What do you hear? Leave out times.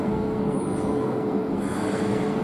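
Heathrow Express Class 332 electric train standing at the platform: a steady electrical hum from its equipment.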